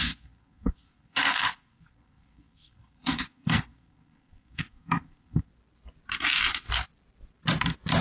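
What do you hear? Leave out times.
Small plastic Lego bricks being handled and pressed together on a table: scattered sharp clicks and brief scraping sounds at irregular intervals.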